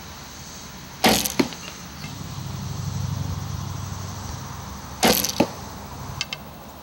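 Two shots from a traditional bow, about four seconds apart. Each is a sharp string slap on release, followed about a third of a second later by the smaller knock of the arrow striking a foam 3D animal target. A faint low hum runs between the two shots.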